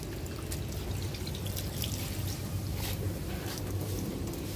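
Water running from a garden hose, trickling and splashing, over a steady low hum.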